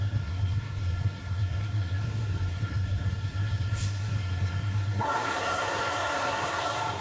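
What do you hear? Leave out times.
Lead locomotive of two GE B40-8W diesels sounding its multi-tone air horn in the grade-crossing pattern: long, long, short, long.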